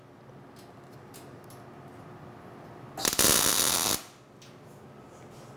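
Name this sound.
welder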